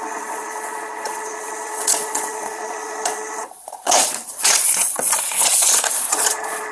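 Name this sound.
machine hum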